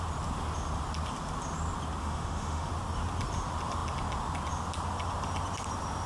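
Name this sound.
ambience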